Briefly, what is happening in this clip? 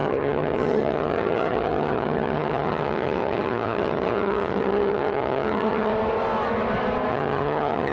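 An engine droning steadily, its pitch slowly rising and falling.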